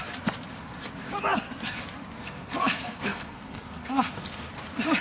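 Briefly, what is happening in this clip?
Hands and forearms slapping and knocking together in close-range Wing Chun gor sau sparring.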